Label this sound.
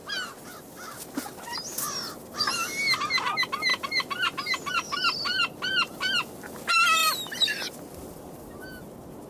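gull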